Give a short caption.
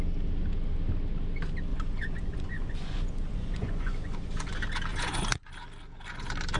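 A vehicle engine idling steadily, with scattered clicks and knocks from the catamaran's hull and rigging as someone moves about on deck.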